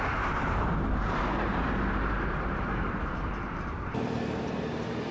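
Car driving, heard from inside the cabin: a steady rush of road and engine noise with a low rumble. About four seconds in it cuts off abruptly to a quieter, steady cabin hum.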